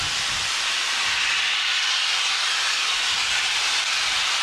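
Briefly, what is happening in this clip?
Steam locomotive sounding one short whistle blast.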